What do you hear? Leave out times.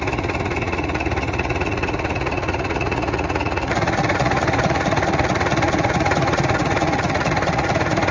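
UTB 651 M tractor's four-cylinder diesel engine idling steadily.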